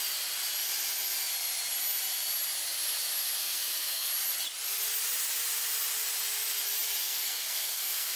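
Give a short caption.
Corded angle grinder with a wire wheel running continuously, scrubbing rust and grime off a van's brake caliper carrier and hub.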